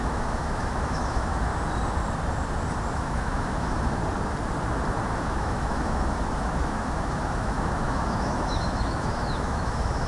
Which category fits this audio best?
Soundscapes > Nature